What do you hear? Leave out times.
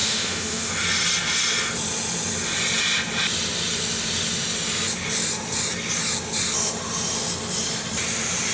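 Airbrush spraying paint, its hiss swelling in several short bursts over a steady low hum.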